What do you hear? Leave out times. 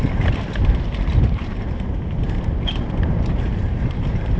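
Wind buffeting a helmet-mounted camera's microphone and the rattle of a downhill mountain bike running fast over a rough dirt trail.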